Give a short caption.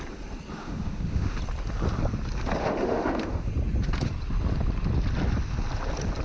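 Heavy wind buffeting on a chest-mounted camera's microphone during a fast downhill mountain-bike run. Under it, tyres rumble over dry dirt and rocks, and the bike gives frequent short knocks and rattles.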